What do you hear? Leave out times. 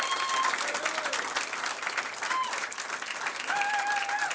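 A crowd applauding steadily, a dense run of many hands clapping.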